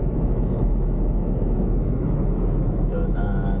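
Steady low rumble of engine and road noise heard inside the cabin of a Suzuki S-Presso. Its three-cylinder engine is cruising at about 50 km/h in fourth gear. A man's voice comes in near the end.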